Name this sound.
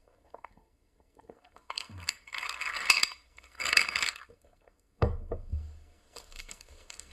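paper wrapper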